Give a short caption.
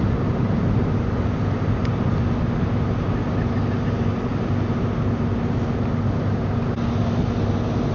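A steady engine hum that holds one pitch throughout, with low wind rumble on the microphone.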